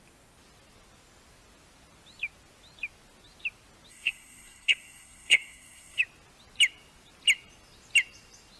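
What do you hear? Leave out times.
Lesser spotted eagle calling.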